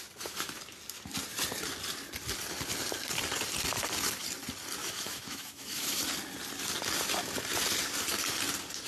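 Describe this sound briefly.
Artificial leaves and stems rustling and crinkling in irregular bursts as hands bend and arrange them.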